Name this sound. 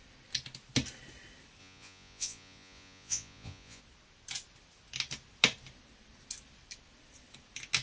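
LEGO bricks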